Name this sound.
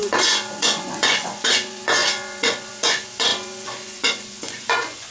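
stir-frying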